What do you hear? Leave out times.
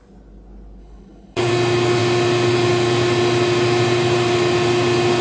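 Vertical injection moulding machine running with a steady hum.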